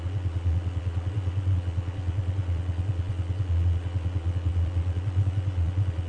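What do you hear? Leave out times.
Steady low electrical hum with a fine rapid buzz and faint steady higher tones: the background noise of an air traffic control radio recording with no one transmitting.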